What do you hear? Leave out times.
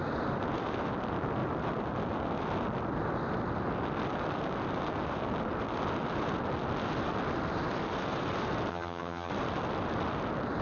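Steady rush of airflow over the onboard keychain camera's microphone as the Radian glider flies with its motor off, the folded propeller giving no whine.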